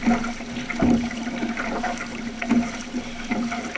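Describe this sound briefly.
Outrigger canoe crew paddling.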